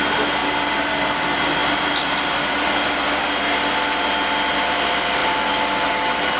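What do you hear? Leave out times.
Fire engine pumps and engines running steadily at the fire ground: a constant multi-tone whine over a dense rushing noise.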